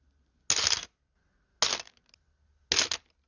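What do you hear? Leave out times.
Kit parts being handled and set down on a hard surface: a series of sharp clicks, clinks and knocks with bursts of plastic bag crinkling.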